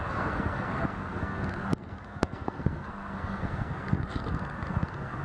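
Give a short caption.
Steady murmur of a ballpark crowd and stadium ambience under a big roof, with scattered clicks and bumps from the phone being handled.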